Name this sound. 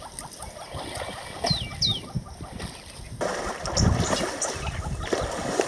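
waterhole wildlife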